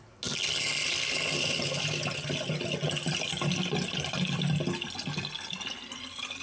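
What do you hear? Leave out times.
Bathroom hand basin full of hot water draining fast down the plughole after its blockage has been cleared. The water rushes.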